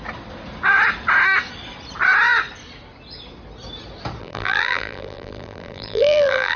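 Hyacinth macaw squawking: five loud, harsh calls spread over about six seconds, the first two close together.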